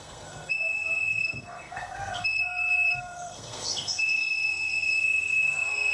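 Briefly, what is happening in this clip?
Piezo buzzer of a homemade laser-beam alarm sounding one high, steady beep tone, switching on and off as the beam to the optical-mouse sensor is broken and restored.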